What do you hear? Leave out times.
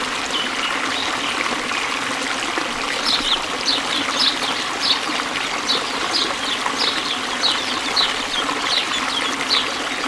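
Steady trickle of running water.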